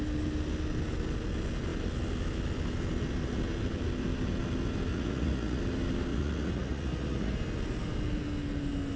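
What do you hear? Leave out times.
Honda CBR250R's 250 cc single-cylinder DOHC engine under full-throttle acceleration.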